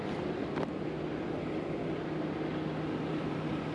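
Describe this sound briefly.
Steady hum of an idling diesel semi truck engine, mixed with wind noise on the microphone.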